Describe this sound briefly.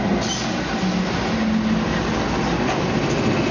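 Machinery at a work train loading concrete sleepers.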